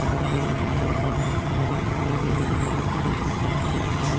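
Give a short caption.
Inside a Link light rail car running at steady speed: a constant low rumble with a thin, steady high tone over it.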